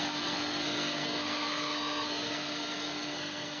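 Edge banding machine running, a steady motor hum and whir that eases off slightly toward the end.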